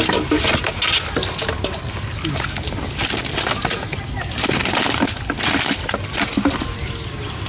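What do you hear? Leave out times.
Live fish flapping in a cast net while hands free them, with irregular slaps and rustles of net mesh.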